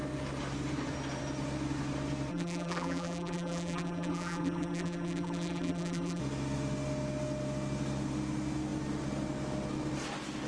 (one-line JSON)
{"title": "gelsenkirchen-horst - die schlangenwallstrasse wird aufgerissen", "date": "2009-08-25 13:15:00", "latitude": "51.53", "longitude": "7.03", "altitude": "29", "timezone": "Europe/Berlin"}